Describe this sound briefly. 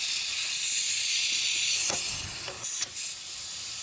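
Compressed air hissing steadily through an air chuck held on a car tire's valve stem as the tire is inflated.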